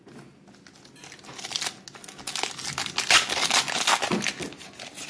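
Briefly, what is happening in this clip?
Trading-card pack wrapper being torn open and crinkled by hand.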